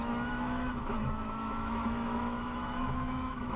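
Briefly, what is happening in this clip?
Rally car engine heard from inside the cabin, driven hard on a stage, its revs climbing and falling again and again through the gears.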